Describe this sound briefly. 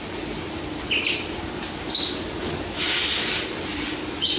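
Ducklings peeping: a few single high peeps.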